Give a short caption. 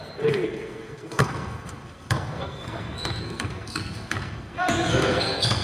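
Basketball being dribbled and bouncing on a hardwood gym court, with repeated sharp knocks, mixed with players' voices calling out and echoing in a large gymnasium.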